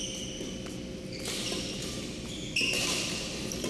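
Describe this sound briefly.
Badminton rally.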